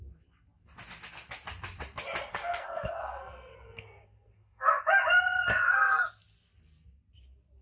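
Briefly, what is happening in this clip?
A rooster crowing.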